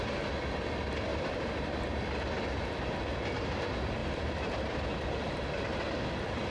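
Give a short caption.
A freight train of empty tank cars rolling steadily past, a constant rumble with the clickety-clack of wheels over rail joints.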